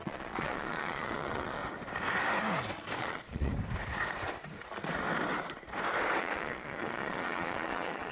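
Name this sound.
skis on snow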